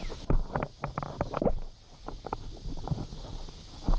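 Irregular knocks, taps and rubbing from the camera being handled, the loudest about half a second in and again about one and a half seconds in.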